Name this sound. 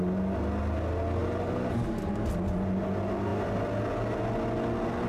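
car engine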